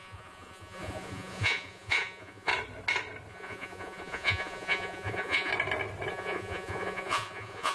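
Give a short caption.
Wooden planks and blocks being set down and knocked against each other while a marble-run track is assembled.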